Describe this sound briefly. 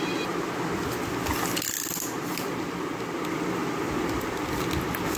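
Unboxing handling noise: a shrink-wrapped retail box being handled and cut open, with several short crinkles and rustles of plastic film.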